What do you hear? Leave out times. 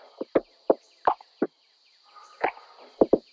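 Rattling of a moving train carriage.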